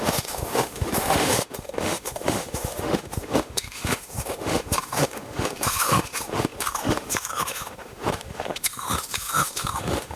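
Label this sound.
ice eating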